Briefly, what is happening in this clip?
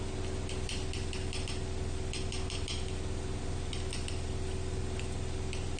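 Knife blade cutting a soft dhokla and clicking and scraping against the plate in runs of quick ticks, over a steady low hum.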